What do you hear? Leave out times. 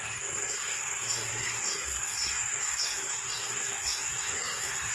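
Insects droning in a steady high-pitched hum, with many short repeated chirps scattered throughout and a low rumble underneath.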